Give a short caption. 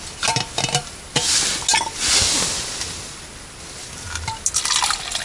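A steel vacuum flask being opened, with several clicks and clinks of its cap.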